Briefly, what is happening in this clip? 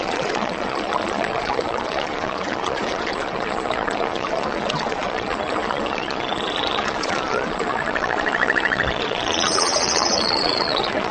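Steady rush of water from a rocky mountain stream and waterfall.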